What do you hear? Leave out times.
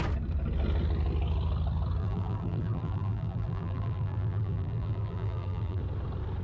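1980 Pontiac Trans Am's turbocharged 4.9-litre V8 running steadily up close.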